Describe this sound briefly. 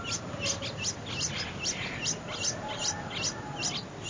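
Nestling songbirds begging for food.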